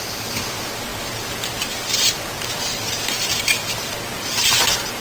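Soft scrapes and light clicks of a thin spacebar wire being worked against and lifted out of an aluminium bending jig. A few faint ones come early, and a louder cluster of scrapes about four and a half seconds in.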